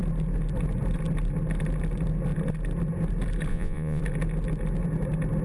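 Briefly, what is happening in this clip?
Wind buffeting the microphone of a handlebar-mounted camera on a 29er mountain bike speeding downhill on a dirt trail, with tyre and frame rattle: a loud, steady low rumble.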